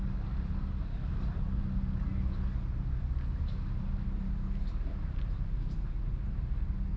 bootjes komen uit het tunneltje
little boat coming out the tunnel